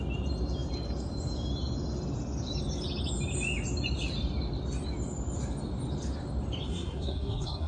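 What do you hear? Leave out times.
Many small birds chirping and twittering over a steady low background rumble.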